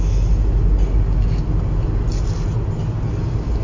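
Soft rustling of hands handling a blanched cabbage leaf and rice stuffing, heard twice briefly (at the start and about two seconds in), over a steady low background hum.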